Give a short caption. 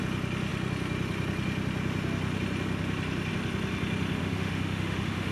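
Small single-cylinder engine of a vintage garden tractor running steadily at a constant speed while the tractor drives along.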